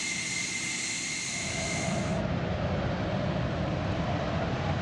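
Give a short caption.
McDonnell Douglas F-4 Phantom's twin J79 turbojets: first a steady high-pitched whine.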